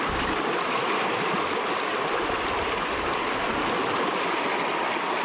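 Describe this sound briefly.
Shallow freestone stream running steadily over rocks, with water rushing and babbling around the wading angler.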